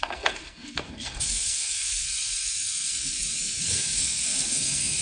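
GREX Tritium TS7 airbrush with a 0.7 mm nozzle and fan cap spraying candy base-coat paint: a steady hiss of air and atomised paint that starts suddenly about one and a half seconds in, after a few light handling clicks. It sprays evenly, with no spitting.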